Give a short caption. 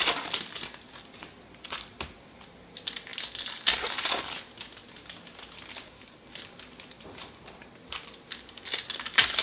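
Foil trading-card packs of 2020 Panini Chronicles Draft Picks football being torn open and crinkled by hand, in irregular bursts of rustling and tearing.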